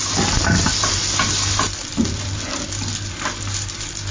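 Beignet dough frying in hot oil in a pan: a steady, high sizzle that drops in loudness about two seconds in. A few light clicks of a metal spoon against the pan come while the oil is being spooned over the dough.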